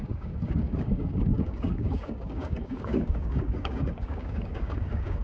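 Wind buffeting a phone's microphone over open water, a steady low rumble, with water splashing against a small boat's hull and a few faint knocks about two and a half and three and a half seconds in.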